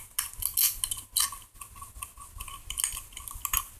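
Small scissors snipping the sewing thread at the end of a seam. A run of irregular short snips and clicks, the sharpest about a second in.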